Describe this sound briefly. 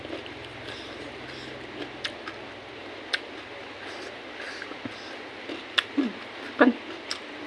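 A person chewing a mouthful of fish and rice with open-mouthed smacks and wet mouth clicks.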